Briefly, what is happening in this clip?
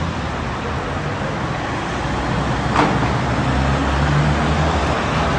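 Street traffic and a car engine running at low speed while a car is manoeuvred into a tight parking space.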